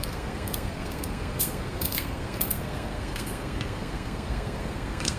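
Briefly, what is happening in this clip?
A scatter of light clicks and taps from handling a model locomotive's plastic motor bogie and a small screwdriver.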